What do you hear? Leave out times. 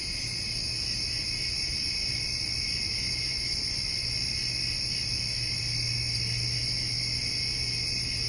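Summer evening chorus of crickets and grasshoppers: a steady, unbroken shrill trilling at several high pitches at once. A faint low hum runs underneath.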